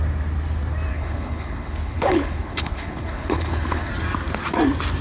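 Tennis rally: racket strings striking the ball, three sharp hits about a second and a quarter apart, with fainter taps of the ball bouncing between them.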